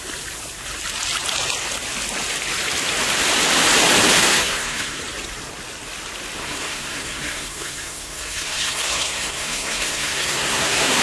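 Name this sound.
ocean waves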